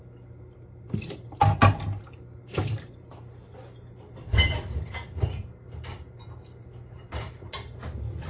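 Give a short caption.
Dishes, glasses, cutlery and a pot clinking and knocking against each other and the stainless steel sink as they are moved around, with a few short spells of water running or splashing.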